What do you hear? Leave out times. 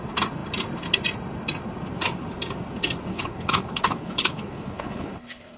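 Irregular metallic scraping and clicking as a pipe fitting is worked by hand on the steel lid of a band saw's hydraulic tank, over a steady low hum.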